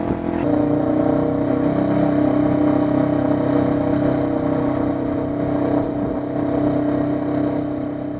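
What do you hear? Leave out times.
A small off-road vehicle's engine running at a steady pitch while it is ridden over rough ground, with knocks and rattles.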